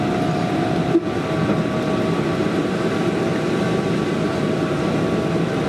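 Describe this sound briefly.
Boeing 777-300ER's GE90-115B turbofan engines at takeoff thrust, heard inside the cabin over the wing during lift-off and initial climb.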